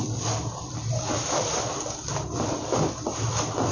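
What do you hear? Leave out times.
Bubble wrap crinkling and rustling as hands grip a bubble-wrapped motorcycle helmet and lift it out of a cardboard box, with some cardboard scraping.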